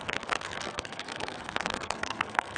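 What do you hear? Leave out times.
Light rain pattering on an open umbrella held just over the microphone: a dense, steady stream of tiny drop ticks.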